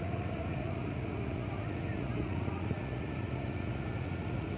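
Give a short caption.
Boat engine running steadily: a low, even drone.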